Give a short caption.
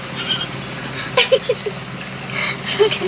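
A steady low hum runs throughout.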